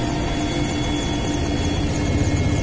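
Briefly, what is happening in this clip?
Helicopter engine and rotor running steadily in flight, heard from inside the cabin.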